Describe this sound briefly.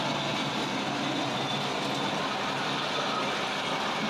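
Tri-ang OO-gauge model train running on the layout: a steady whir of the locomotive's electric motor and its wheels running over the track.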